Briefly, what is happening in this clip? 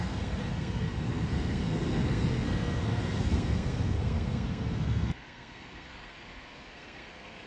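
Boeing C-17A Globemaster III's four turbofan jet engines at take-off power: a loud jet roar with a faint high whine.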